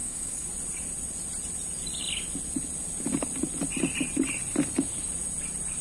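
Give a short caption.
Steady high-pitched insect drone.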